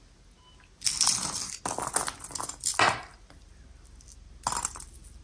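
Costume jewelry being handled and untangled: a run of rustling and clinking, with a sharp click about three seconds in, the loudest sound, and a lighter click near the end.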